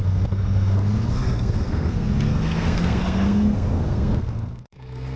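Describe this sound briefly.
Off-road 4x4 engine heard from inside the cab while driving a muddy trail, revving up and down with the throttle.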